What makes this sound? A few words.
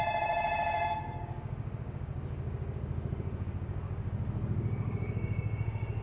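bullet train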